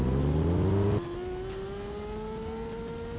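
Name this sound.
race car engine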